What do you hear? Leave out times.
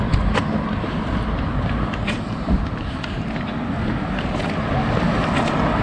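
Road traffic on a town street: cars and a van passing close by.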